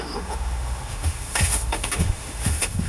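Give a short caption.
Irregular taps, knocks and scraping strokes as a long-handled cleaning tool is worked over a car's dashboard and door trim, over a low steady hum.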